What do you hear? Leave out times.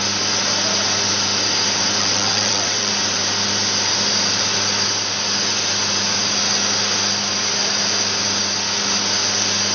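15 MW condensing steam turbine running: a steady low hum with a continuous steam hiss over it, heard at the turbine's HP control-valve chest.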